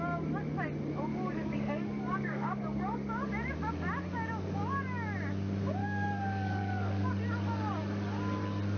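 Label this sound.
boat motor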